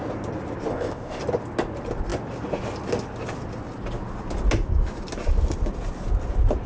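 A flat-packed metal garden table's packaging being handled and opened: scattered sharp clicks and knocks with rustling and rubbing.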